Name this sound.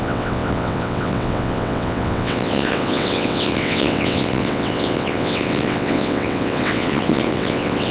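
birds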